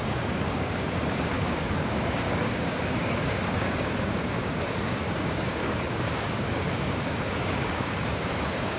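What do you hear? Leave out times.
Waterfall and rocky rapids of a forest stream: white water rushing over rocks in a loud, steady, unbroken rush.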